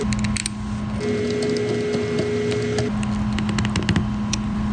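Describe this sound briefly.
Small screws being set and driven with a hand screwdriver into the aluminium accelerator pump cover of an S&S Super E carburetor: faint metal clicks and ticks, most of them late, over a steady background hum that drops out and returns.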